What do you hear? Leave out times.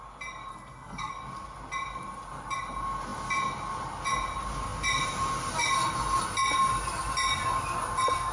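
NJ Transit commuter train, cab car leading, running into the station along the platform.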